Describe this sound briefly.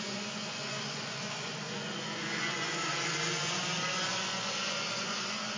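Several racing kart engines buzzing at once, their pitches rising and falling as the karts accelerate and lift through the corners, over a steady hiss from the wet track.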